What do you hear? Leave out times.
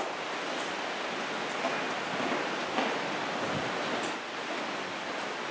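Steady outdoor rushing noise with a few faint, scattered knocks.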